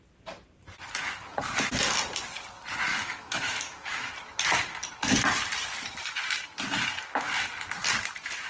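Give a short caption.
Wooden spatula stirring frozen mixed vegetables and chopped chicken in a glass baking dish: a continuous crunchy scraping and clattering of the frozen pieces against the glass, with sharp clicks and a few louder knocks.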